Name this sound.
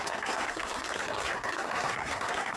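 audience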